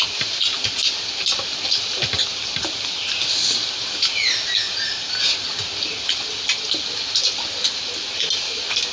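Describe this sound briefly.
Close-up eating sounds of rice and curry eaten by hand.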